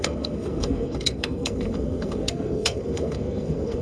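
Irregular sharp metallic clicks and taps of hand work on a truck starter motor's fittings, over a steady background hum.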